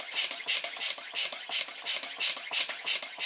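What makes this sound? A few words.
balloon pump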